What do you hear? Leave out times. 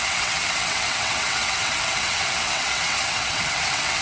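Homemade vibrating topsoil screener running.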